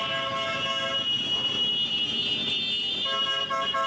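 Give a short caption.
Motorcycles riding past in a long column, engines running.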